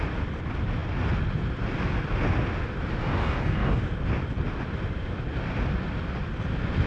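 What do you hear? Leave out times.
Wind buffeting the camera microphone over rushing water at planing speed on open water.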